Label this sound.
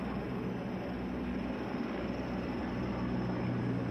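helicopter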